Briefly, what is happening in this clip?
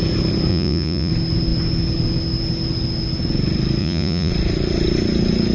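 Outdoor field ambience: a low rumble with a thin steady high tone.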